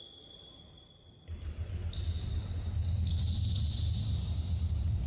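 Rapid footfalls on a hard sports-hall floor as an athlete steps quickly through an agility ladder. They start about one and a half seconds in and come thick and fast, with high squeaky tones over them.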